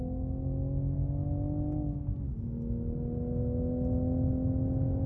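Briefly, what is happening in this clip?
Manual Toyota GR Supra's turbocharged 3.0-litre inline-six heard from inside the cabin under hard acceleration: the engine note climbs through the gears.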